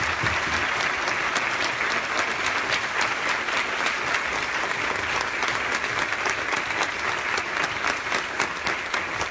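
Audience applauding, a dense, steady clapping of many hands.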